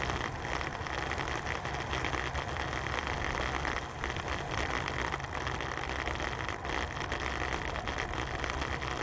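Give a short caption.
Wind rushing over the microphone of a camera on a bicycle being ridden, with tyre and road noise: a steady low rumble and hiss.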